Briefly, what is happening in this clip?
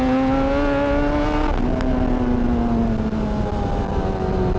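Kawasaki ZX-10R inline-four engine pulling hard.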